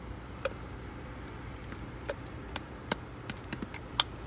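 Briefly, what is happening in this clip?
Scattered light taps and clicks of hands preparing a sandwich.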